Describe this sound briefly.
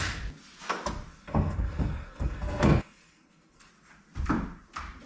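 Irregular knocks and clunks of parts being handled and fitted inside a Jeep Wrangler's cab.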